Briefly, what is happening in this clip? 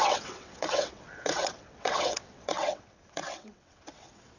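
Long metal stirrer working thick, finished halwa around a black iron kadai.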